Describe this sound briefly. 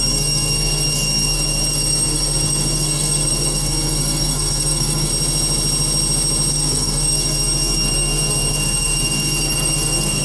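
Logik front-loading washing machine on its spin cycle, giving a steady high-pitched motor whine over a low hum, with no change in pitch: a noisy spin.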